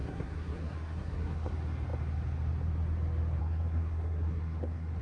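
Cadillac Blackwing sedan's engine idling with a steady low rumble, with a few faint ticks over it.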